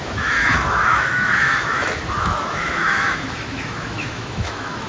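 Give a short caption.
Crows cawing.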